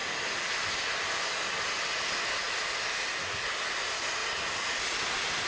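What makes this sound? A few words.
steam locomotive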